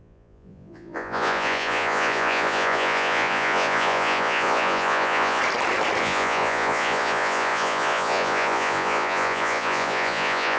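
Audience applause breaking out at the end of a piano piece: a second or so of near quiet, a few first claps, then full, steady clapping from about a second in.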